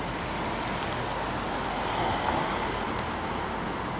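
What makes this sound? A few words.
traffic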